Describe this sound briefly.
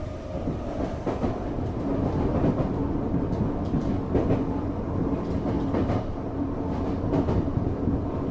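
Tokyo Metro 05 series commuter train running, heard from inside at a car end: a steady rumble with repeated clacks over rail joints.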